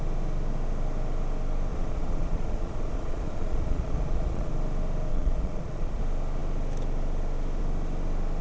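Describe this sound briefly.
Steady machine hum of an ACHI IR6500 infrared BGA rework station running while it heats the board for reflow.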